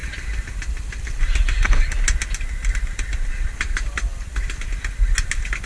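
Steady low rumble of a boat under way, running at trolling speed, mixed with wind on the microphone. Irregular sharp ticks and splashes come through, densest in the middle.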